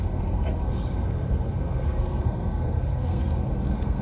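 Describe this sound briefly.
Steady low rumble of a car heard from inside its cabin.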